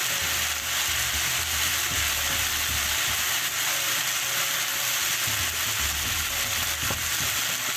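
Egg roll filling of shredded cabbage and meat sizzling in a skillet as it is stirred with a wooden spoon, an egg being scrambled through it. A steady frying hiss.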